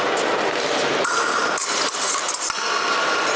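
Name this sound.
fencing épée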